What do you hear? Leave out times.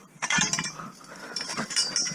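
Lengths of copper pipe clinking and knocking against each other as they are gathered up by hand: many irregular short metallic knocks, some ringing briefly.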